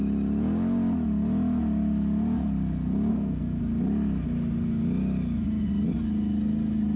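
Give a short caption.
ATV engine running.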